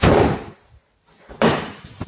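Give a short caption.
Curved wooden rocker board of a Good Wood play set being turned over and set down on a wooden floor.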